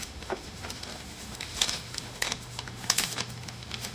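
Paper sheets rustling and crinkling as hands fold and crease them, in irregular sharp crackles, the loudest about two and three seconds in.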